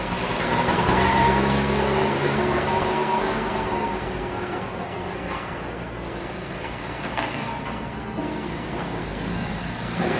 Sanmin District - Environmental Noise
Beside the railway, Sony ECM-MS907, Sony Hi-MD MZ-RH1
高雄市 (Kaohsiung City), 中華民國, March 2012